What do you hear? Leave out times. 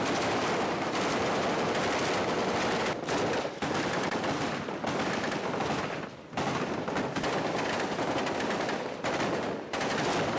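Sustained automatic gunfire.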